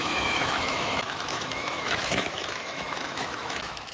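Electric hand mixer running steadily, its beaters creaming butter and sugar in a plastic bowl. The motor stops just before the end.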